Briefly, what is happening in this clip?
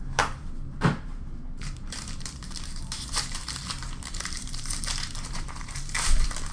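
Plastic wrapping of a hockey card pack crinkling and tearing as it is opened by hand.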